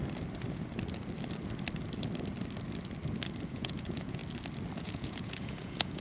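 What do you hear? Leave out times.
Wood campfire burning, crackling with scattered sharp pops over a steady hiss.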